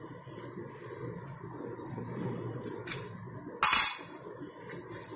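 A sharp clack against a hard cutting board about three and a half seconds in, with a smaller click a little before it, as sev-coated chapati cones are handled and set down. Faint handling noise runs beneath.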